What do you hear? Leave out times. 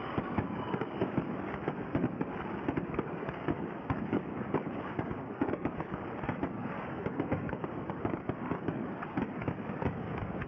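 Aerial fireworks display.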